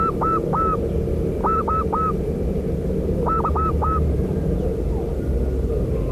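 Zebra dove (perkutut) calling: three quick runs of short hooked cooing notes, four, then three, then three, within the first four seconds. A steady low rumble runs underneath.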